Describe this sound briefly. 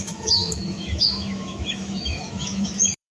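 Many small birds chirping and twittering in short high calls, over a steady low hum.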